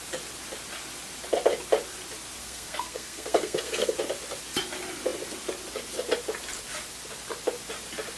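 Light, scattered clicks and crinkles from handling a clear plastic soda-bottle dome and squeezing a nearly empty tube of E6000 glue onto its rim. There is a small cluster about one and a half seconds in and a busier run in the middle.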